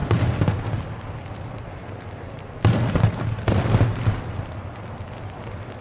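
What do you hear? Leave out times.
Aerial firework shells bursting.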